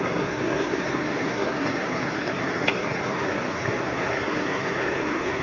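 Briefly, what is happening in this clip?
Engine running steadily to drive a hydraulic big-bag crane, with a few sharp clicks from the crane's metal fittings.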